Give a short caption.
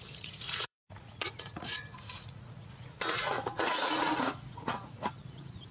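Water poured into a large aluminium pot of pork leg and broth, with a metal spoon clinking and scraping against the pot, over a steady low hum.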